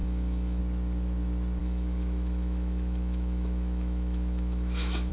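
Steady electrical mains hum with a low buzz, over faint soft taps of a makeup sponge dabbing foundation on skin; a brief rustle comes near the end.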